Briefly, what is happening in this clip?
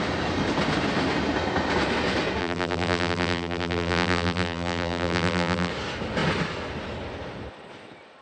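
Freight train cars rolling past at speed, with a steady rumble and the clickety-clack of wheels over rail joints.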